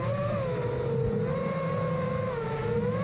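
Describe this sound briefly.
Motors of a 5-inch FPV quadcopter, Emax Eco 2306 brushless motors with three-blade props, whining in flight. The pitch rises and falls as the throttle changes.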